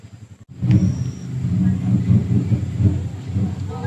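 A low engine rumble of a motor vehicle running nearby, cutting in suddenly about a second in.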